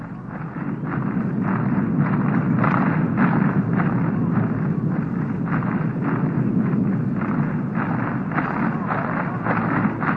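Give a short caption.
A distant massed beat from an approaching Zulu army.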